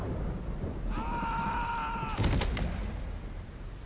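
Heavy rain with low rumbling thunder. About a second in, a steady high pitched tone sounds for roughly a second, then a sharp crack of thunder hits about two and a half seconds in.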